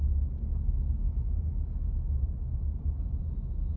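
Steady low road and engine rumble heard inside the cabin of a car driving slowly along a residential street.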